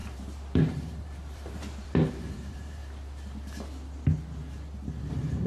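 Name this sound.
rolling pin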